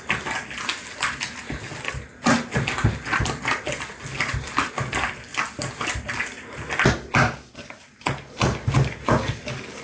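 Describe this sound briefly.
Soft, wet bread dough being squeezed and gathered by a gloved hand in a glass bowl: a continuous run of irregular sticky squelches and light knocks against the bowl.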